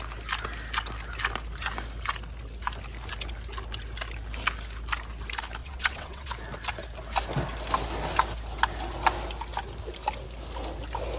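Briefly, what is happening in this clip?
Hereford piglets rooting and feeding in a dirt pen: a steady scatter of small sharp clicks and crunches.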